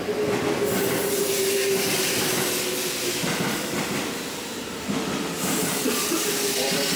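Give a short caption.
Seibu 6000 series electric train running, heard from inside the car.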